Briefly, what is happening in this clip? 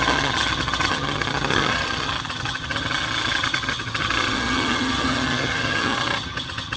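ATV engine running while the quad is ridden along a dirt trail, its pitch rising and falling with the throttle.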